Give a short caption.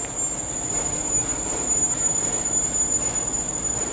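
Steady high-pitched insect trill over faint background noise.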